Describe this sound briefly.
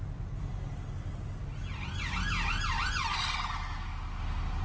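Emergency vehicle siren.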